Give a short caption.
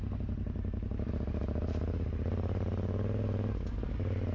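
Adventure motorcycle engine running at low trail speed.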